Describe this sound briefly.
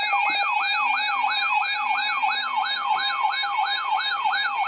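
NOAA weather radio sounding its warning alarm.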